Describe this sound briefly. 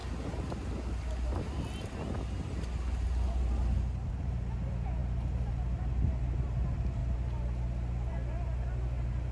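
Street traffic noise.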